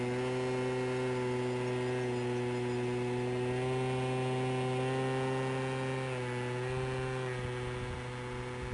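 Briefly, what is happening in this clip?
Motor and propeller of a small foam RC plane hovering in a prop hang, a steady buzzing whine.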